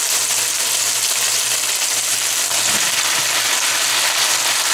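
Steady sizzling of hot oil in a frying pan where onion, garlic, scallion and tomato are frying, as raw eggplant strips are added.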